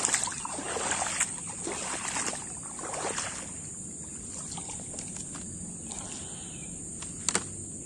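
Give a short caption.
Boots wading through shallow floodwater, a splashing slosh with each stride in a steady walking rhythm.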